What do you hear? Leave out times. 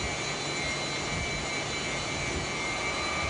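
Floor-type horizontal boring mill running, its boring bar machining the large bore of a cast housing.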